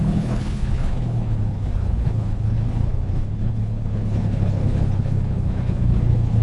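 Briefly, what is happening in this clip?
Car engine and road noise heard from inside the cabin while driving: a steady low drone, with the engine note rising a couple of times as the car picks up speed.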